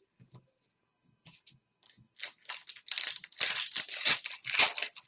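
Trading card pack wrapper being torn open and crumpled by hand: faint rustles and light clicks at first, then loud, dense crinkling from about two seconds in.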